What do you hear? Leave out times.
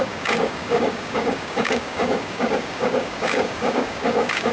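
Narrow-gauge steam locomotive working a train.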